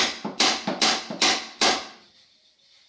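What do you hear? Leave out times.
Hammer striking the wooden cabinet of an old big-screen TV being broken apart.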